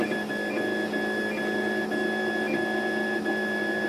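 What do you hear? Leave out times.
Home-built 3D printer running a print, its stepper motors whining as the print head moves.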